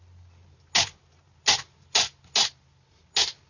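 Staple gun driving staples through upholstery fabric into a wooden frame: five sharp snaps at uneven intervals. Near the end comes a duller thump.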